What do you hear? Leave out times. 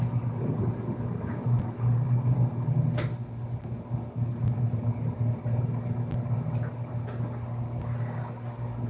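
Steady low hum.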